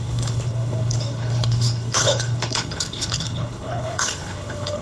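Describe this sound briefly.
Forks and spoons clinking and scraping on a plate during a meal of fried noodles, with sharp knocks of metal on the plate now and then.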